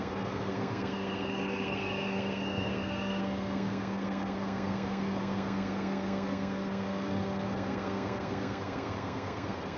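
A JR East 701 series electric train standing at the platform, its on-board equipment giving a steady electrical hum. A brief high tone comes in about a second in and lasts around two and a half seconds.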